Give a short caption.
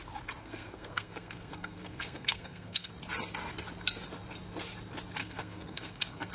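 Chopsticks clicking and scraping against a bowl, with close-miked chewing, as braised pork trotter, bamboo shoots and rice are eaten. The clicks come many times, irregularly, throughout.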